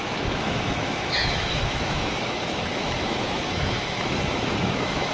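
Steady wind rush over the microphone of a motorcycle under way, with road and engine noise blended underneath and no distinct engine note.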